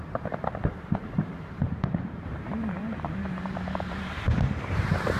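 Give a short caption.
Fireworks display: aerial shells bursting in a string of irregular sharp bangs.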